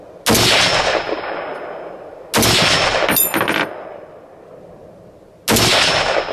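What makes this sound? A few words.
rifle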